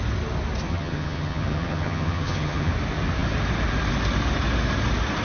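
Traffic noise: an SUV driving slowly past over a brick-paved street, a steady low rumble that grows slightly louder as it comes closer.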